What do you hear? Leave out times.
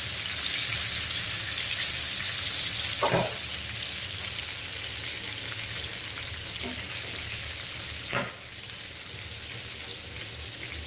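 Whole round gourds (tinda), onions and green chillies sizzling steadily in mustard oil in a steel frying pan.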